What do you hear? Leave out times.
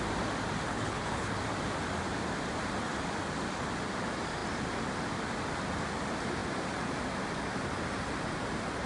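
River water rushing steadily over low weirs in a stone-walled channel, with white water churning at each step.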